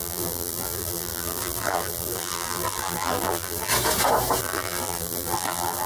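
A picture book's paper page being turned by hand: a run of soft rustles as it is lifted and slid over, ending in a louder brief swish as it settles near the end.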